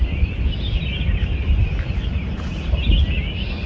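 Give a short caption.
Small birds chirping over a low, uneven rumble.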